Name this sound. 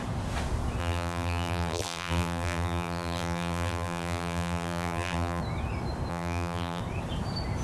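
golf swing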